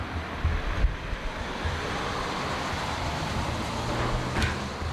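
Steady road traffic noise from a busy main street, with a low rumble underneath and cars passing.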